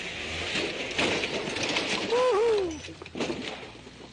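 Side-by-side UTV rolling over backwards off a rock ledge: the machine's body and roll cage clatter and crash against the rock. About halfway through comes a person's loud shout, the loudest sound, followed by another sharp crack of impact.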